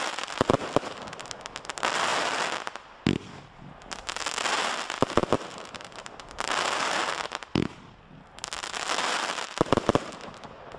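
'Mad Dog' firework firing volley after volley: sharp bangs as shots leave the tubes, and about a second of hissing, crackling noise from the bursting stars, in waves roughly every two seconds.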